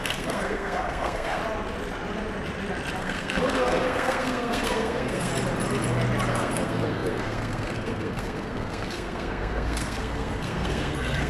walking and listening to street sounds, Sunday afternoon early Summer, all cars have temporarily been removed from this section of the road, in order to create a big playground for kids of all ages, no traffic, no traffic noise, for an afternoon, this street has become a sonic utopia.
(Sony PCM D50, Primo EM172)
6 June 2021, ~16:00